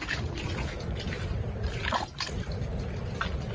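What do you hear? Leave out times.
Hands groping through wet, sloppy mud, with irregular squelches, drips and small splats.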